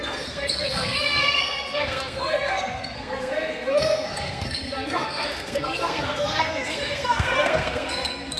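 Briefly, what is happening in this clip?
A basketball being dribbled and bounced on a hardwood gym floor during a game, mixed with the voices of players and spectators calling out, with the echo of a large gym.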